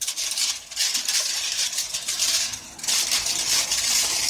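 Aluminium foil crinkling and crackling in uneven bursts as it is folded and pressed by hand around a plate.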